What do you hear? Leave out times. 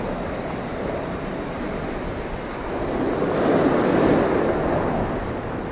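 Ocean surf washing in close.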